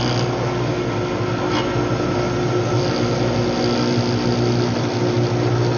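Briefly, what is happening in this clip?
Wood lathe running with a steady hum while a hand-held turning tool cuts a spinning poured-resin blank, throwing off shavings.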